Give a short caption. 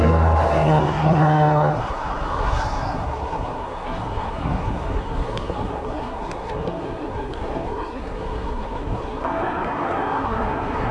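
Wind rushing over the microphone of a camera on a moving gravel bike, with a steady rolling noise.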